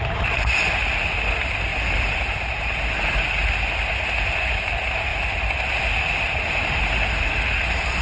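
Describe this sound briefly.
Wind rushing over the camera's microphone during a descent under an open parachute, gusting and buffeting unevenly.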